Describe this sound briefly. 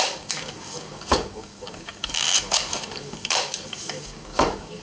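Porst Uniflex SLR being worked by hand: sharp clicks of the focal-plane shutter and mirror firing, several times, with two short rasping winds of the film advance lever between them.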